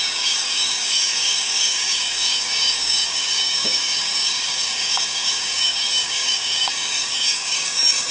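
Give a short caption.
Hot-air rework station blowing a steady hiss of hot air onto a phone logic board to desolder a metal shield, with a few faint ticks of metal tools on the board.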